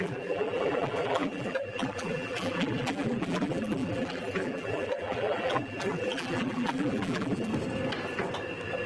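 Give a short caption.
Guillotine paper cutter running: a steady machine hum, with frequent short clacks and rustles as stacks of paper are knocked together and slid across the metal table.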